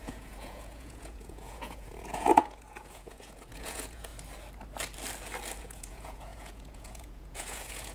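A cardboard box being opened by hand: packing tape torn, cardboard flaps pulled open and the plastic packaging inside crinkling. A sharp tear a little under two and a half seconds in is the loudest sound.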